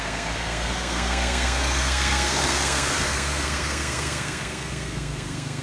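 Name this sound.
vehicle engine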